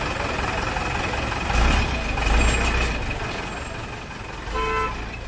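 Tractor engine sound running steadily, swelling twice in a low rumble about one and a half seconds in, with a short pitched beep near the end.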